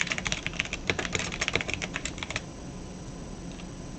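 Typing on a computer keyboard: a quick run of keystrokes that stops about two and a half seconds in.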